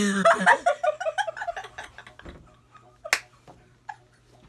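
A woman bursts out laughing, a quick run of high, repeated laughs for about two seconds that fades into quieter breathy laughter behind her hand, with one sharp click about three seconds in.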